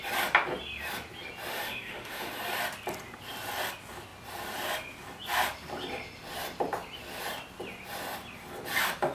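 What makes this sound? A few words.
heel shave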